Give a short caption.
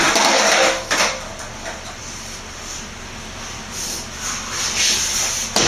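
Skateboard on a bare concrete floor.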